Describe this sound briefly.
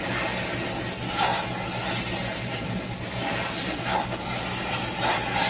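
Gas torch flame hissing steadily against the bent steel front frame rail of a 2020 Kia Rio, heating it for straightening.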